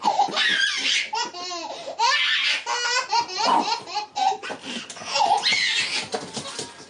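A baby laughing hard in bursts of high-pitched belly laughs, one after another.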